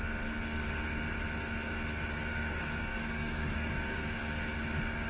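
90 hp Mercury two-stroke outboard running steadily at speed under the load of towing two ski tubes, over a constant rush of churned wake water.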